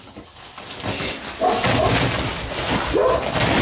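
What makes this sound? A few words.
puppy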